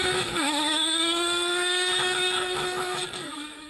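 Ice-racing car's engine held at high revs as the car slides through a snow-and-ice corner. The pitch dips briefly about half a second in and again near the end, then the sound fades as the car pulls away.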